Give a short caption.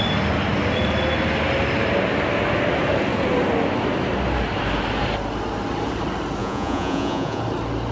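Street traffic: minibus and motorcycle engines running and passing, over a steady wash of road noise.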